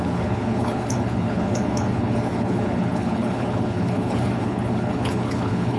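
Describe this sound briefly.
Ladle stirring through a thick beef, pasta and vegetable soup in a skillet.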